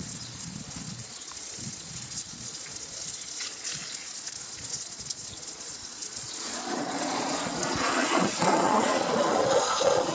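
Water jetting from a garden-hose spray gun onto a car's alloy wheel and the wet ground, a steady hissing spray rinsing off wheel cleaner and brake dust. From about two-thirds of the way through it gets louder and fuller as the nozzle is brought close to the wheel.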